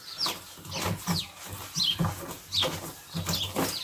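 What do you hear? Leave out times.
Small birds chirping in many quick, short calls, over irregular knocks and clunks of handling a plastic canister and tools at a metal workbench.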